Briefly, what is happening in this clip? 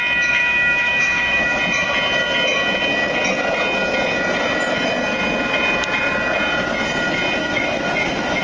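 Grade-crossing warning bells ringing as a Metra commuter train of bilevel gallery cars approaches and passes.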